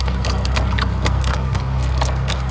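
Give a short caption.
Water sloshing and splashing as a green plastic gold pan is tilted and dipped in a tub of water, washing over the pan's riffles in quick small splashes while lighter material is washed out during gold panning. A low steady hum runs underneath.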